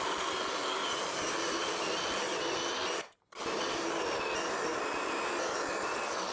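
Greenworks 10-inch cordless electric chainsaw cutting slowly through a dry fir log: a steady electric motor whine with the chain rasping through wood. It breaks off abruptly for a moment about three seconds in, then carries on.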